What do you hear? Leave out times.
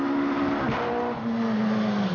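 Four-cylinder rally car engines at full attack, revving hard with the pitch climbing and dropping through gear changes and braking, with some tyre squeal.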